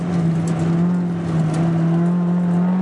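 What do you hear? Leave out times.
Tuned Mitsubishi Colt MIVEC's engine, heard from inside the cabin, driven hard on track: the revs climb and fall over and over, with several quick sharp drops and recoveries.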